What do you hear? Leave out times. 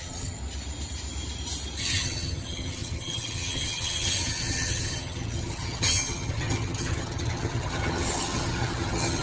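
A freight train of tank cars rolls past at close range.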